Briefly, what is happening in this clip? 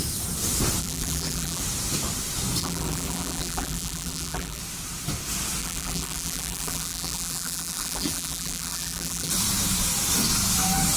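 Heritage railway locomotive running slowly into a station, a steady rumble and hiss with scattered clicks.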